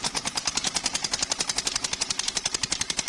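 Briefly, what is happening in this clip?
Petter stationary diesel engine running on pure jatropha oil, with a rapid, even knocking beat from its firing strokes.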